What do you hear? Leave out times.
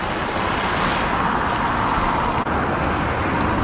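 Car driving, a steady rush of road and wind noise.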